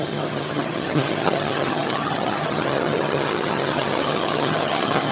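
Forest stream rushing steadily over rocks and small cascades, with a couple of faint knocks about a second in.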